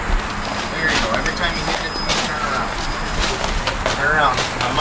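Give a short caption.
Indistinct voices of a group of people talking outdoors.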